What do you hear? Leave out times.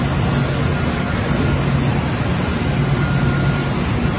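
Steady machinery hum of a Bitcoin mining facility with immersion-cooled mining rigs: fans, cooling equipment and air handling running continuously, with a low droning tone under an even whoosh.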